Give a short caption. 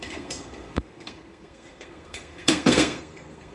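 Irregular metallic clinks and knocks, about a dozen, from hand work at a CNC router's spindle head.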